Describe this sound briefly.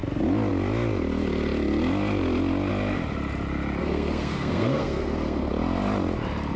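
Honda CRF450R single-cylinder four-stroke motocross bike ridden hard on the track, its engine revving up and falling back again and again as the throttle opens and closes.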